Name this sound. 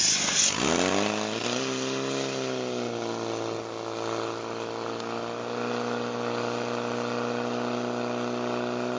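fire pump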